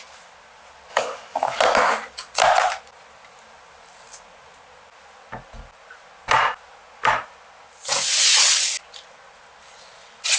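Kitchen handling sounds: scattered sharp knocks and clicks as a plastic food container, chopsticks and bowls are handled on a wooden table, with a few short rustles.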